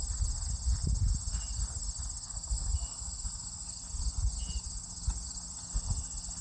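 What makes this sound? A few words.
horse hooves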